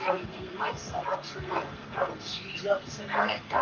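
Pit bull dogs barking over and over in short, irregular bursts, with voices in the background.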